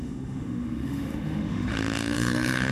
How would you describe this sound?
Soundscapes > Other
Supermoto Polish Championship - May 2025 - vol.5 - Racing Circuit "Slomczyn"
Recorded on TASCAM - DR-05X; Field recording on the Slomczyn racetrack near Warsaw, PL; Supermoto Championship;
bikes, engine, motocross, motorbikes, race, tor